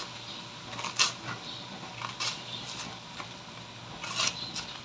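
A knife slicing pieces off a raw banana blossom: a handful of faint, crisp snaps, irregularly spaced about a second apart.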